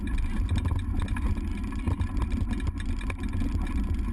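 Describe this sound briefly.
Dog scooter rolling fast over a dirt trail, its wheel and wind noise picked up by a camera mounted on the handlebars: a loud, steady, muffled rumble.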